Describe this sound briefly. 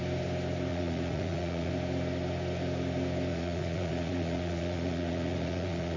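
Wood lathe running steadily at a slow speed, with a bowl turning on it: an even motor hum of several steady tones and a faint regular pulse.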